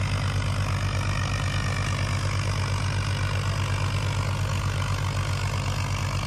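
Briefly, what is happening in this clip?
Swaraj 855 and New Holland 3600 diesel tractor engines running hard under heavy load as the two tractors pull against each other in a tug of war.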